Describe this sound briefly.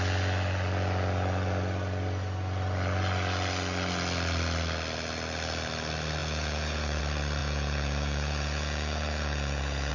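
New Holland tractor's diesel engine running hard while pulling a disc harrow through dry soil.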